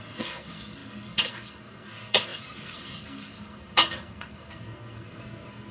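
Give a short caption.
Metal spoon clanking against a metal wok while stir-frying noodles: about six sharp clanks at irregular intervals, over a faint steady low hum.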